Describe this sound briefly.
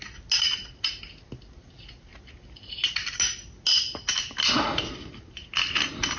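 A Glock front sight tool clicking and scraping against a Walther PDP pistol slide as the front sight screw is worked loose. The metallic clicks and clinks come irregularly.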